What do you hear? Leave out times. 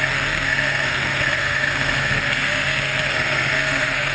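Helicopter in flight: a steady engine whine and rotor noise, unchanging in level.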